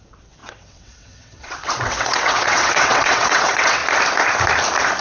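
Audience applauding, breaking out about one and a half seconds in and going on as a dense clatter of many hand claps.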